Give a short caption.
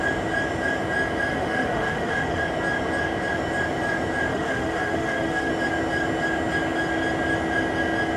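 Diesel locomotive running while standing close by.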